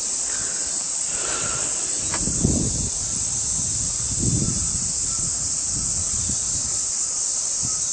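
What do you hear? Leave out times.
A steady, high-pitched insect chorus from the wooded banks of a summer reservoir, running without a break.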